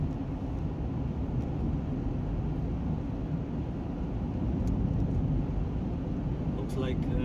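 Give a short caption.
Steady low rumble of a car on winter tyres driving over a snow- and ice-covered highway, road and engine noise heard from inside the cabin.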